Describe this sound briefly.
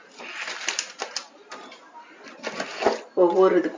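Paper being handled during craft work: scattered short rustles and clicks.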